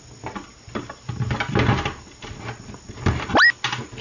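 Hands handling plastic toy insects and a mesh-covered squishy ball in a plastic tray: irregular rustling, clicks and knocks, with a short rising squeak a little past three seconds in.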